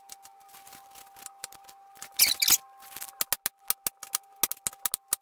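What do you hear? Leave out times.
Kitchen knife cutting apricots on a wooden cutting board.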